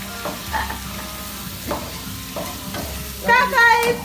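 Food sizzling in a frying pan as it is stirred. About three and a half seconds in, a loud high voice, held like singing, comes in over it.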